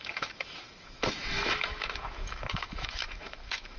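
Mud-fouled AR-15 being worked by hand to clear a malfunction: metallic clicks and clacks of the charging handle and bolt, with one sharp clack about a second in the loudest. The owner blames the stoppage on the mud packed into the action.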